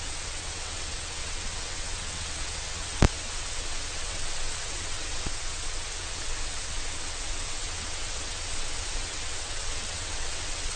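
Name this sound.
static noise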